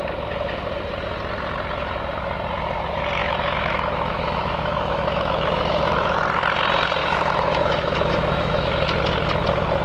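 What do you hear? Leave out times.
Class 31 diesel locomotive working under power as it approaches with a train of coaches, its engine growing steadily louder.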